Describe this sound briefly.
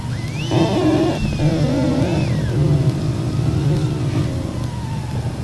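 Police patrol car accelerating away from a standstill around a roundabout.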